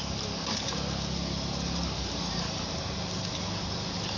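Steady low roar of a gas burner under a pot of boiling water, with a few sharp metallic clinks from a wire noodle strainer near the start. The low rumble drops about two seconds in.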